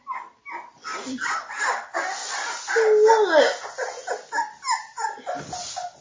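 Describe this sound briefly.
Very young Labrador Retriever puppies, 17 days old, whining and squealing.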